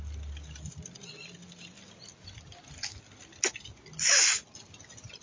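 Handling and wind noise on a phone's microphone: a low rumble for the first second, scattered light clicks, and a short, loud hissing rustle a little after four seconds in.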